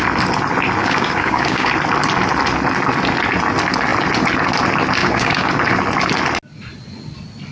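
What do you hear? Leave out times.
Pot of cassava chunks boiling hard in water: a dense bubbling with many small pops.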